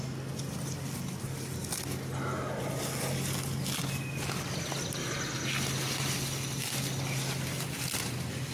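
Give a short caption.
Turnip and mustard greens being picked by hand: irregular sharp snaps of stems breaking off and leaves rustling, quiet, over a steady low hum.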